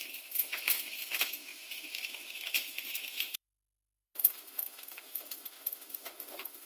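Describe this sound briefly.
An egg frying in hot oil in a skillet: steady sizzling with many sharp crackles and pops.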